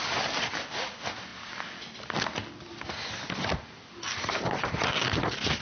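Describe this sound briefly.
Paper and wrapping rustling and crinkling as it is handled on a desk.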